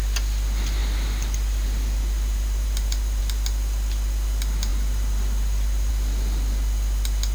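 Sparse clicks of a computer mouse and keyboard, a few at a time, over a steady low electrical hum.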